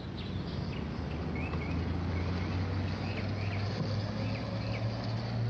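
A car engine running with a low, steady hum that grows slightly louder, while birds chirp in short repeated calls over it from about one and a half seconds in.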